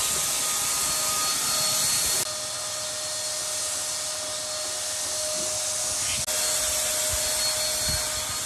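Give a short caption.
Electric paint sprayer running continuously, a steady motor whine over the hiss of spraying.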